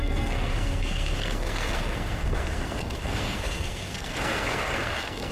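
Skis sliding and scraping over packed snow, with wind rushing over a helmet-mounted GoPro's microphone. The hiss of the skis grows louder about four seconds in.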